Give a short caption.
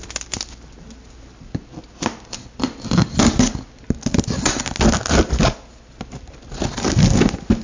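Packing tape being ripped off a cardboard shipping box and the box torn open by hand.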